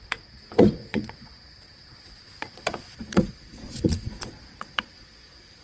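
Knocks and clicks of a portable electric kettle being set down on a wooden picnic table and its power cord being handled and plugged into a portable power station's AC outlet. There are a handful of separate knocks and clicks, the loudest about half a second in and another strong one near the middle.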